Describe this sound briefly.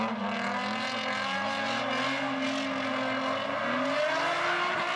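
Drift cars, a Nissan 350Z among them, sliding at full throttle. The engine note climbs and falls over and over as the throttle is worked, with tire squeal throughout.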